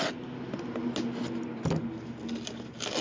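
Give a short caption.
Cardboard shipping case being opened and handled: irregular scraping, tearing and rustling of cardboard and packing tape, with a longer, louder scrape a little past the two-thirds mark.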